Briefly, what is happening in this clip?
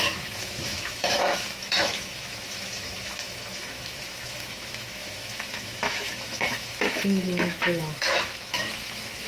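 Carrot strips, bell pepper and onion frying in a wok with a steady sizzle. A metal spatula scrapes and clacks against the aluminium wok as they are stirred.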